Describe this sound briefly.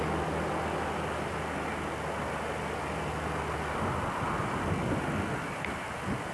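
Vehicle noise: a steady low engine hum.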